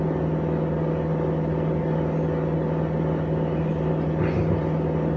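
A steady low hum with a constant pitch, like a running motor or fan, with one faint light clink of a metal spoon against a ceramic bowl near the end.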